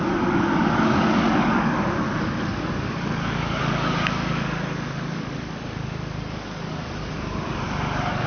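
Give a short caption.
Road traffic passing.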